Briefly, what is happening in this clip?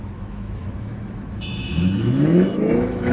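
A Chevrolet Camaro's LS3 V8 revved hard again and again while the car drifts.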